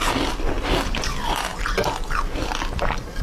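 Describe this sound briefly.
Close-miked biting and chewing of blocks of frozen shaved ice dipped in passion fruit pulp: a dense, irregular run of crisp crunching cracks.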